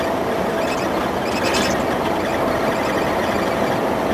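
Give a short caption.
Mercedes-Benz Actros 1848 truck heard from inside the cab while driving: steady V6 diesel engine and road noise.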